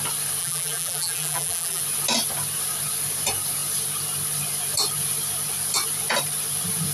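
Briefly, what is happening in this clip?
Nam prik ong, a minced pork and tomato chili paste, sizzling in a nonstick frying pan.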